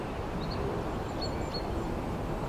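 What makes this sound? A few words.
birds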